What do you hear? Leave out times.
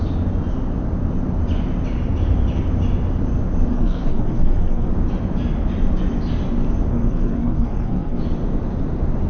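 Insect chorus: a steady high-pitched drone with short chirps flickering through it, over a low steady rumble.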